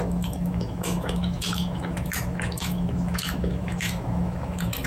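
A person chewing a big bite of a crunchy snack close to the microphone: faint, irregular crunches and wet mouth clicks, over a faint steady hum.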